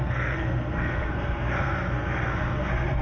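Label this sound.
bird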